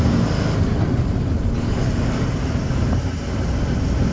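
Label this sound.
truck engine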